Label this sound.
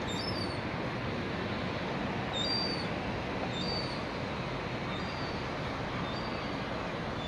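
bird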